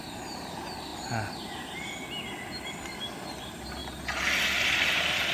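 Egg-and-noodle batter poured into hot oil in a small camping pan, sizzling; the sizzle starts suddenly about four seconds in. Before it, faint bird chirps.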